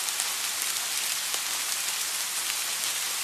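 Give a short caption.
Steady rain falling: a constant even hiss with scattered sharp ticks of individual drops.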